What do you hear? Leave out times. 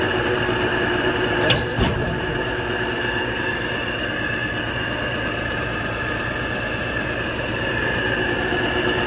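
Tractor engine running with the PTO driving a Grain-O-Vator feed cart's auger: a steady mechanical drone with several held, whining tones, as the auger runs with little or no feed for a first test.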